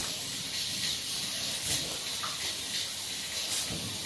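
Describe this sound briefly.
A raw potato being peeled by hand: short, soft scraping strokes over a steady hiss.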